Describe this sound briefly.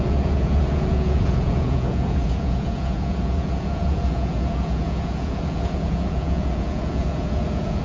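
Solaris Urbino III city bus heard from inside the passenger cabin.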